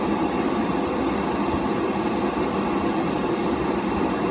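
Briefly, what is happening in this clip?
A steady mechanical hum with several fixed tones, unchanging throughout, like a fan or small motor running.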